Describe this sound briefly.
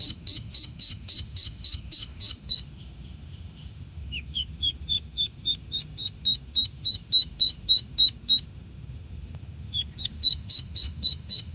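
Ducklings peeping.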